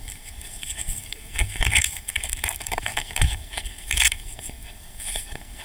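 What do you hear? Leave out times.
A badger nosing and rubbing right against a trail camera: its fur and claws scrape and rustle on the casing.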